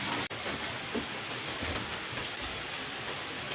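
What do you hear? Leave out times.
Bunches of dried corn cobs dropped into a woven bamboo basket: irregular sharp knocks and crackles of cobs and dry husks, about a dozen scattered through, over a steady background hiss.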